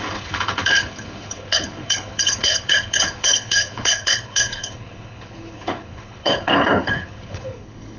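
A spoon clinking against a ceramic bowl: a quick run of ringing strikes, about three or four a second, for several seconds, then a short burst of a few more near the middle of the clip.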